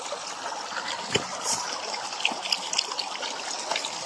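Small stream trickling and splashing over rocks. A single sharp click comes about a third of the way in.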